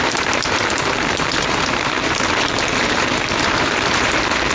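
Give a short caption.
Soft rain falling steadily: an even hiss with many scattered sharp drop ticks.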